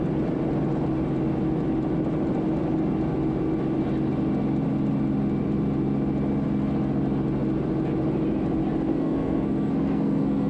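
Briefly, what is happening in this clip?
Helicopter engine and rotor noise heard from inside the cockpit, a steady hum with several held tones as it hover-taxis low over the airport apron.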